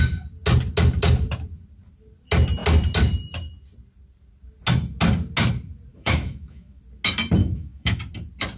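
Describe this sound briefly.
Clothes hangers clacking against a display rail as garments are slid along and rehung: sharp clacks in four quick clusters.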